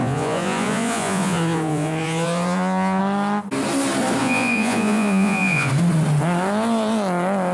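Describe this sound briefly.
Rally cars on an asphalt stage, engines revving hard, the pitch climbing through the gears and dropping as they brake and change down for corners. The sound cuts from one car to the next a few times.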